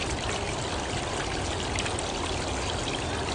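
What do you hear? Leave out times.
A small brook running steadily, the water's babble an even rush.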